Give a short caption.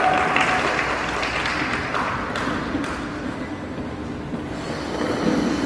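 Audience applauding, with a few shouts and cheers from the crowd.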